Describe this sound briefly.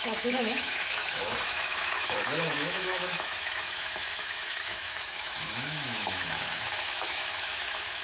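Dried sprats frying in hot oil in a saucepan.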